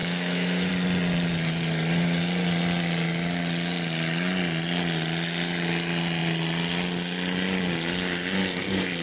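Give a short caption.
Garden pulling tractor's engine running flat out under load as it drags a weight-transfer sled.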